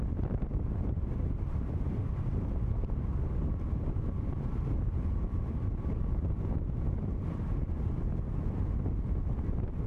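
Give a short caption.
Steady wind noise and road rumble from a car driving at highway speed, heavy in the low end. A faint steady whine runs through it.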